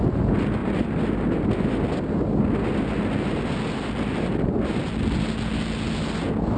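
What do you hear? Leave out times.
Loud, steady wind noise buffeting the microphone of a camera on a Honda ST1100 Pan European motorcycle riding at road speed, with the motorcycle's running noise underneath.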